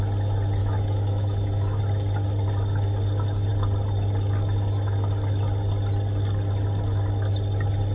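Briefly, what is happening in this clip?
Aquarium pump running with a steady low hum, and water trickling and bubbling in the tank.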